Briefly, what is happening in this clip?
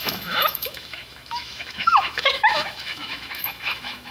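Miniature pinscher whimpering and yelping.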